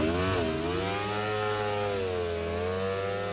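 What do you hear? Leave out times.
Aprilia RSV4's V4 engine idling with a low rumble.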